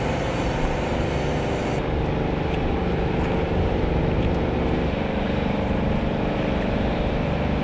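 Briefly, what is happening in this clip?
The launch-pad erector's machinery runs with a steady mechanical hum of several held tones while the Soyuz-FG rocket is raised to vertical. The sound shifts abruptly a few times.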